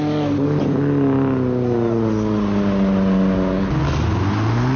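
Car engine running at low speed, its pitch sinking slowly for about four seconds, then dipping and rising again near the end as the car accelerates away.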